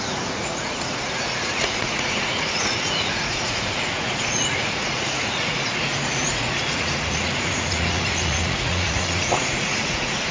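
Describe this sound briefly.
A large flock of small birds perched in trees, with many overlapping chirps and chatters making a steady din.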